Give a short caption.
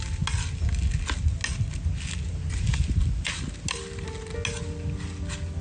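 Metal spoon stirring fried garlic and fried green peppers on a ceramic plate: a dry rustle of crisp garlic bits, with several sharp clinks as the spoon strikes the plate.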